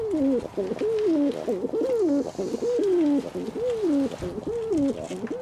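Fantail pigeons cooing: a continuous run of low coos, each rising then falling in pitch, about two a second.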